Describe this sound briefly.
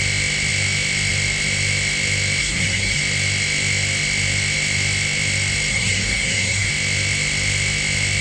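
Old refrigerator's compressor running with a steady buzzing hum and a high-pitched whine, the low hum throbbing slowly and evenly.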